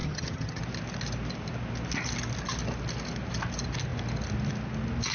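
Metal jewelry chains and beads softly clinking and jangling as a tangled necklace is worked loose by hand, with a sharper clink near the end.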